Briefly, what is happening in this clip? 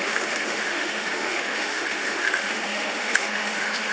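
Steady rushing of flowing water.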